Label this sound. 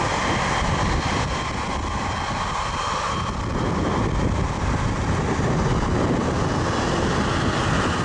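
jet engine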